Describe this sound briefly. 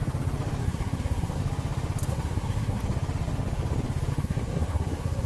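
A vehicle engine running steadily while driving along a dirt road, with a fast, even low throb.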